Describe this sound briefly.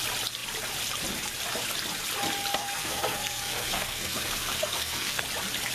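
Water splashing and trickling steadily into a garden koi pond.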